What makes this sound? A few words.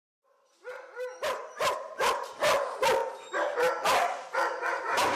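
dog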